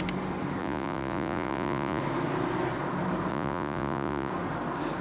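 Steady running drone of a Honda Freed+ Hybrid heard inside its cabin, with a few faint clicks near the start and a brief high chirp near the end.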